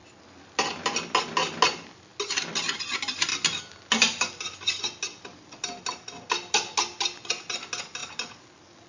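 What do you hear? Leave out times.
Metal clattering of a rectangular non-stick frying pan and metal spatula while a thin egg crepe cooks.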